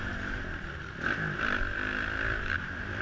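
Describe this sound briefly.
Motocross bike engine revving up and falling back again and again as the bike is raced over the track, with wind noise on the microphone.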